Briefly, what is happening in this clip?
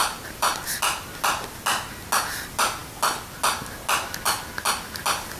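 Golf ball bounced continuously on the face of a pitching wedge.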